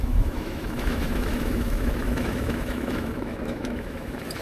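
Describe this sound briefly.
Trek Rail electric mountain bike rolling fast down a dirt trail: knobby tyres crunching and scraping over dirt and gravel, with heavy low wind rumble on the microphone.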